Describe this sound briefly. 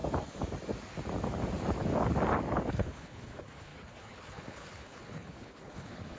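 Heavy surf breaking over rocks and washing as foam, a continuous rumbling hiss of water, with wind buffeting the microphone.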